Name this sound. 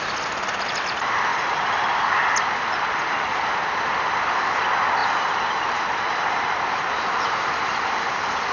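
ambient noise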